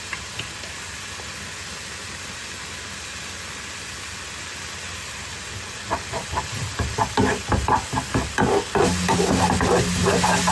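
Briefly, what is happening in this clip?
Chopped kimchi and green onion frying in oil in a nonstick frying pan.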